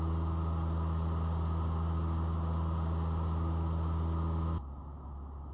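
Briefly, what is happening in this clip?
Cessna 172's piston engine and propeller at high power, heard inside the cabin as a loud, steady droning hum during the takeoff and climb-out.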